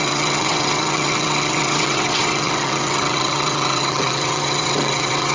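Small electric airbrush air pump running with a steady hum. It is not fastened down and vibrates enough to turn itself around in circles.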